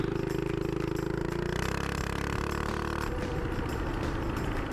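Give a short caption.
Predator 212cc single-cylinder four-stroke engine of a Baja mini bike running under way, heard from on the bike as a loud, steady engine note.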